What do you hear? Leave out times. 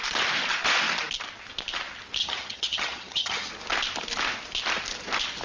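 Rhythmic flamenco handclapping (palmas).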